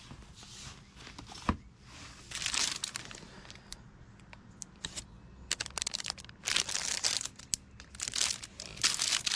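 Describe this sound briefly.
Rustling and crinkling of objects being handled and rummaged through, in irregular bursts.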